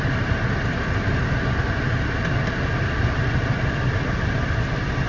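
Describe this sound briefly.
Steady low hum of a 2014 BMW 535i's 3.0-litre turbocharged inline-six idling, heard from inside the cabin.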